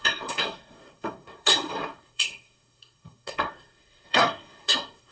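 Glassware and crockery being handled to set out a drink: a dozen or so sharp clinks and knocks, some ringing briefly, the loudest about four seconds in.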